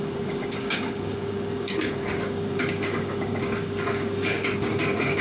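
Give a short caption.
Steel threaded rods, nuts and metal plates clinking and knocking together as they are handled and fitted on a workbench.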